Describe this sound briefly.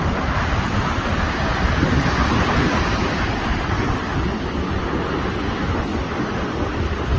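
Wind rushing over a phone's microphone on a beach, with the wash of surf, as a steady noise that swells louder now and then.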